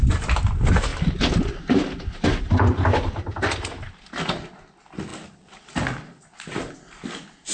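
Footsteps crunching on rubble and concrete inside a bunker tunnel, at a walking pace of about two steps a second. A low rumble underneath stops about halfway through.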